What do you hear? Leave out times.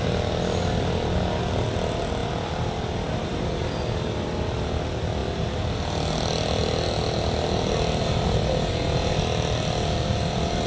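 Airliner jet engines running.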